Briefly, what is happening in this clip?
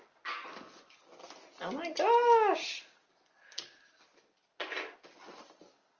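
Wrapping paper crinkling and rustling as it is pressed, smoothed and folded around a large box, in quick irregular crackles.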